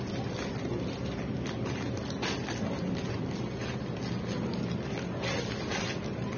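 Cheese being grated on a small metal hand grater over a pizza: short, irregular rasping strokes, with a steady low hum underneath.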